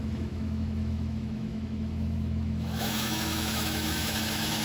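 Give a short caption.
Cordless drill boring screw holes through a sheet-metal transmission tunnel panel into the subframe beneath.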